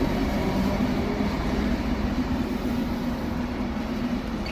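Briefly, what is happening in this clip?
ZSSK Class 754 diesel-electric locomotive, with its six-cylinder ČKD diesel engine, running under power as it pulls away light.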